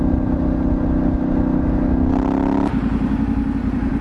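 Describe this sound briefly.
Yamaha Ténéré 700's CP2 689 cc parallel-twin running through a Dominator GP1 aftermarket exhaust while the bike is ridden.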